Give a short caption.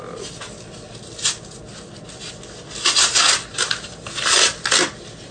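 Cardboard mailer being torn open by hand.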